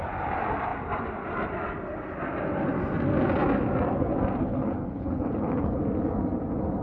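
Fighter jet flying past, a continuous rushing engine noise that swells about two and a half seconds in and stays loud.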